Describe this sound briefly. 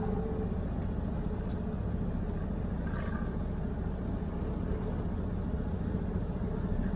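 Truck engine idling steadily.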